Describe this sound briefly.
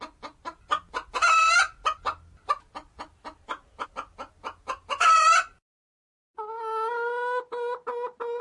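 Hens clucking in quick runs of short clucks, broken by louder drawn-out squawks. The sound comes in several separate takes with brief silent gaps between them. In one take, several birds call over a noisy background.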